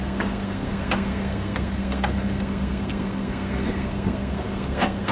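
Car bonnet being unlatched and raised: a few light clicks and knocks, then a sharp metallic click about five seconds in, over a steady low mechanical hum.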